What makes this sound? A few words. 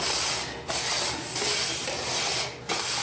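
plastic cups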